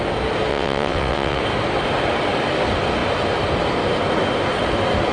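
Diesel locomotive running steadily as it rolls slowly toward the microphone, a single unit with no cars behind it.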